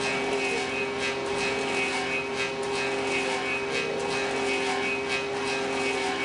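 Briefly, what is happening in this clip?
Clog copying lathe running: a steady motor hum with a regular rasp as the cutters carve a wooden clog blank.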